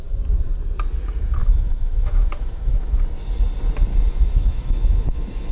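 Wind buffeting the microphone, an uneven low rumble, with a few faint ticks and pops from bacon strips starting to fry on a Skottle griddle.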